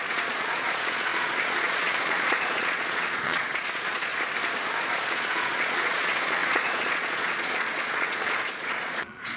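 Audience applauding, a steady dense clapping that cuts off abruptly near the end.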